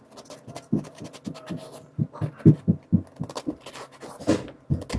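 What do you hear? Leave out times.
Kitchen knife shaving the ridged skin off a luffa gourd: irregular short scraping strokes of the blade against the peel, with a few sharper clicks.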